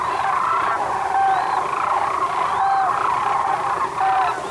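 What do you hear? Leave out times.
A large flock of sandhill cranes calling, many short calls overlapping without a break into a dense chorus.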